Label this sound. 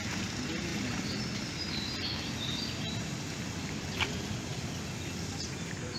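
outdoor ambience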